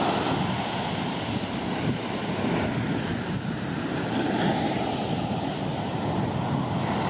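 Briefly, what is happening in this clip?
Large ocean waves from a typhoon swell breaking on the beach.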